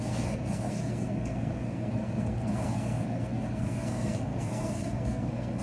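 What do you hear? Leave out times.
Hands sweeping granulated sugar across a silicone baking mat: repeated gritty swishes over a steady low hum.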